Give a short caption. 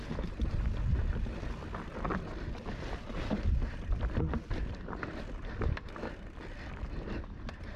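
Nukeproof Scout hardtail mountain bike rattling down a rocky trail: tyres rumbling over rock with frequent knocks and clatter from the bike.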